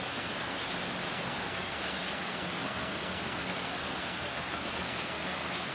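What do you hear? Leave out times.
Steady rush of a shallow creek running over rocks.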